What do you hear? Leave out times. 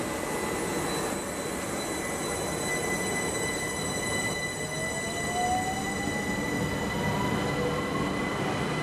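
Class 377 Electrostar electric multiple unit drawing away from a platform: a steady high electric whine from its traction equipment.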